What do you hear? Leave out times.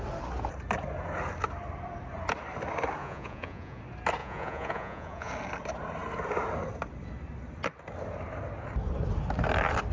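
Skateboard wheels rolling on a concrete bowl, a steady rumble, with sharp clacks of the board against the concrete at irregular intervals.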